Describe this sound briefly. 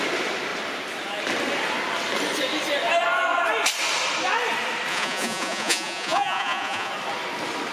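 Inline hockey play in a large echoing hall: irregular sharp clacks and knocks of sticks hitting the puck and the rink boards, over the rolling of skate wheels on the wooden floor and distant shouts of players and spectators.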